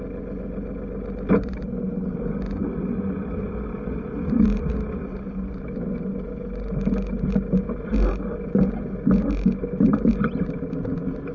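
Yacht's engine running steadily while the boat comes alongside another yacht to raft up. Irregular knocks and scrapes of lines and hull contact come in the second half.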